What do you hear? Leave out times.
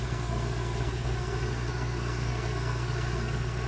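Boat engine idling steadily, run out of the water on a garden hose feeding the drive unit. It sounds smooth and even.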